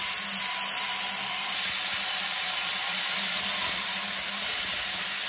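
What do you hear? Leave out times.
Electric power tool running steadily against metal.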